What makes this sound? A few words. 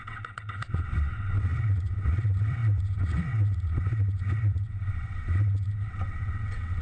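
motorcycle engine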